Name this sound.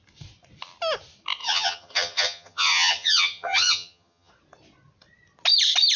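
parrot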